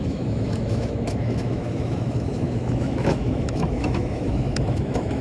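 Steady low rumble with scattered sharp clicks and knocks from the phone being handled at close range, the loudest about three seconds in as a finger brushes over it.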